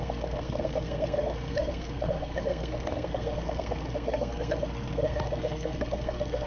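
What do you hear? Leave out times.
Fish tank water pouring and trickling steadily, with a constant hum underneath.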